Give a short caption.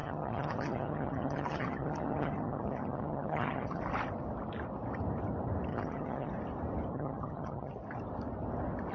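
Sea water lapping and sloshing against the hull of a small boat in a steady wash, with a few light knocks now and then.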